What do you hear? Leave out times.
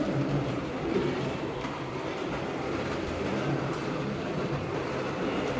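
Wheels of a rolling luggage trolley running over a hard corridor floor, a steady rumble.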